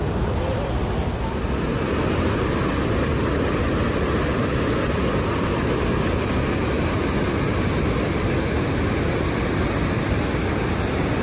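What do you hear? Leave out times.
Loud, steady rush of a fast, churning glacial river running through rapids.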